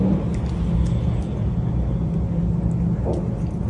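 A low steady background hum, with a few faint clicks as small parts of a hair trimmer are handled while a new cam follower is fitted.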